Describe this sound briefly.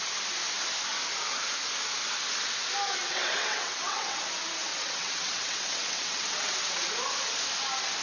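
Steady rush of falling water from a waterfall feature, with faint voices mixed in.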